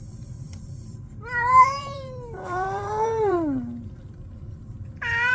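Ginger tabby cat meowing three times. The second call is long and slides down in pitch at its end. A steady low hum runs underneath.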